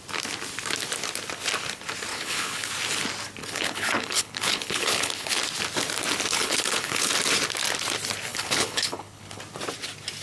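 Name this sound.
paper rustling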